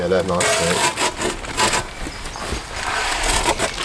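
Scraping, rubbing and knocking as a pizza is slid into a wood-fired brick pizza oven, with scattered clicks.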